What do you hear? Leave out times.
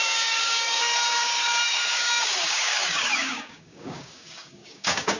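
Bosch router with a high steady whine, cutting the edge of an oak tabletop.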